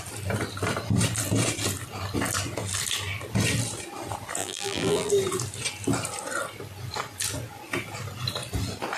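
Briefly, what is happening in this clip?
Close-up eating sounds: chewing and mouth smacks, with fingers working rice on a steel plate making short irregular clicks.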